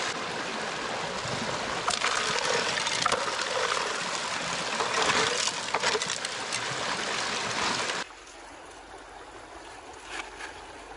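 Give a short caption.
Shallow rocky river running, a steady rush of water over stones.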